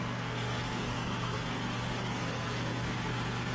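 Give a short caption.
Several clicks.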